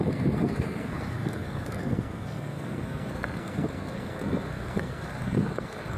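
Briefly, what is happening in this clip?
Wind buffeting the microphone on a moving motorcycle, with small motorcycle engines running underneath.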